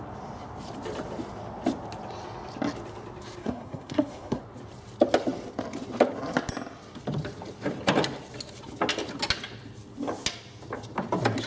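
Hoses, wires and small metal fittings being pulled and handled in a VW Beetle engine bay: irregular clicks, knocks and light clinks, several a second, loudest around the middle.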